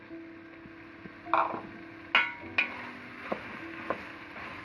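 Vegetables sizzling in oil in a stainless steel pot as potato pieces go in and a wooden spoon stirs them, with three sharp clacks of the spoon and pot between about one and a half and three seconds in.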